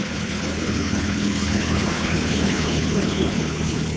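A motor running with a steady low hum, with faint high squeaks about two seconds in.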